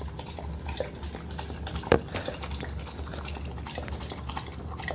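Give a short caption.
A dog lapping sparkling water from a plastic tub, a quick run of small wet clicks.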